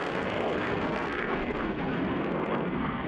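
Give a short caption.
Aerobatic display aircraft flying overhead: loud, steady engine noise with no clear pitch.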